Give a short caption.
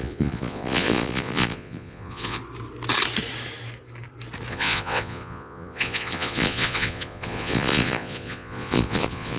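Comic books being shuffled and straightened in a box by hand: irregular rustling and crinkling, with a few sharper knocks as the books are pushed upright.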